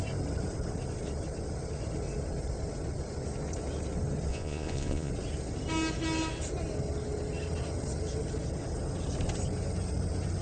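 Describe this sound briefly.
Steady low rumble of a natural-gas city bus's engine and road noise, heard from inside the bus.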